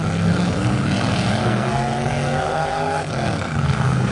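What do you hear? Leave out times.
Several demolition-derby pickup trucks' engines revving up and down over one another as they drive and ram, with a few sudden knocks of hits among them.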